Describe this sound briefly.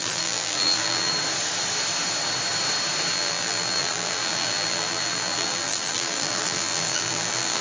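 1986 Electrolux Turbomatic Z380 canister vacuum cleaner running steadily: a strong airflow hiss with a high-pitched whine from the motor, as the floor head is pushed back and forth over a rug.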